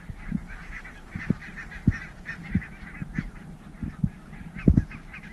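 Distant flock of geese honking, many short overlapping calls, with a few soft low thumps underneath; it cuts off suddenly near the end.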